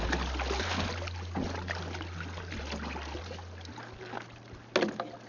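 Seawater splashing and streaming off a diver's wetsuit as he climbs out of the water over the stern of a small boat, louder at first and dying away, with two sharp knocks near the end.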